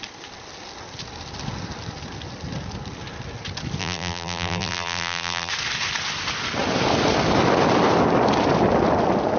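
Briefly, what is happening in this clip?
Steady crackle and rustle of tyres rolling over dry fallen leaves and grit on a trail, with many small ticks.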